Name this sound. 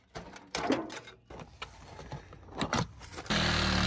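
power tool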